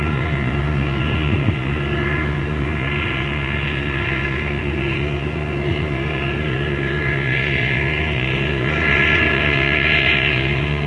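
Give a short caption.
Freight train of tank cars and boxcars grinding slowly uphill around a curve.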